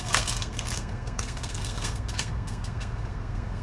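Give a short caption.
Foil wrapper of a trading card pack crinkling and tearing as it is opened by hand: a faint run of crackles and clicks with a few louder snaps.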